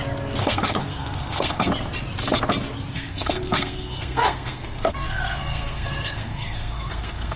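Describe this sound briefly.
Cleaver chopping grilled banana on a wooden chopping block.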